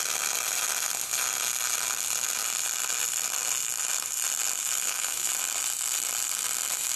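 MIG welding arc on aluminum, fed by a spool gun: a steady crackling hiss as a bead is run along a bulwark stanchion, with a brief break about a second in.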